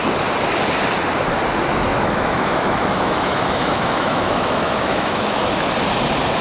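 Ocean surf breaking and washing in, a steady rush of waves that holds even throughout.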